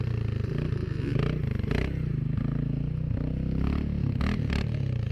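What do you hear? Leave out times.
Quad bike (ATV) engine running and revving up and down as it rides over rough grass. Frequent short crackles run over it.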